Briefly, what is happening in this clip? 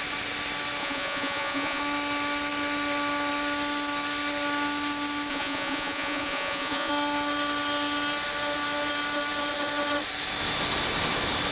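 Handheld rotary tool with a pointed burr cutting a V-groove into a plastic headlight tab.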